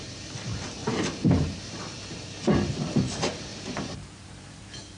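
A run of sharp bangs, about five in three seconds, the loudest two near the start of the run, followed by a faint steady hum.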